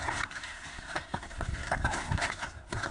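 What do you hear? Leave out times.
Hand shovels scraping into a pile of sand and tossing it into a truck bed as the truck is loaded by hand.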